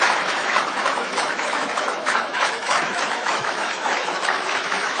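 A crowd applauding: a faint, even patter of many hand claps.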